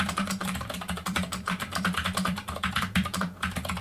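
Typing on an Epomaker GK96S full-size mechanical keyboard: a quick, uneven run of key clacks.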